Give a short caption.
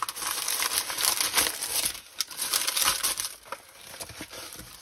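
Plastic packaging and a rolled diamond painting canvas crinkling and rustling as they are opened and unrolled by hand, with irregular crackles.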